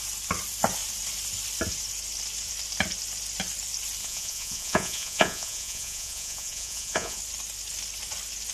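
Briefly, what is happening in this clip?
Prawns and chopped garlic sizzling steadily in oil in a frying pan, with irregular taps and scrapes of a wooden spatula turning them.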